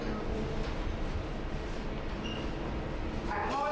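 The unmuted sound of the shop floor: a steady rumbling hum with background chatter. A voice comes in loudly near the end.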